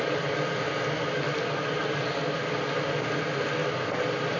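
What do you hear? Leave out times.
Steady mechanical hum, even throughout, with a few light clicks.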